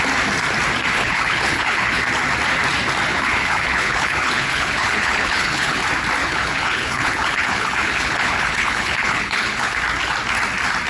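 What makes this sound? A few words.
applause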